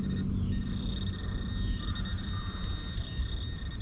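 Metal detector sounding a steady high-pitched tone, broken briefly just after the start, as it signals a buried metal target in the dig hole.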